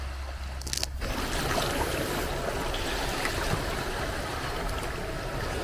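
Seawater washing and trickling among shoreline rocks, a steady grainy wash.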